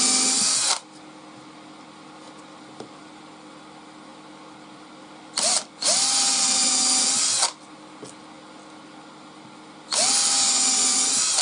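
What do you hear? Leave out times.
Cordless drill with a 1.5 mm bit drilling small starter holes through a paper pattern into a pine board, for the inside cuts of a scroll-saw piece.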